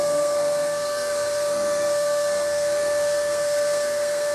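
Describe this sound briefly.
Air blower feeding a coal forge.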